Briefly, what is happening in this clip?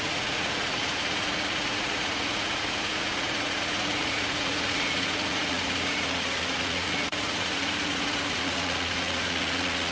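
Diesel engine of a Caterpillar long-reach excavator running at a steady speed.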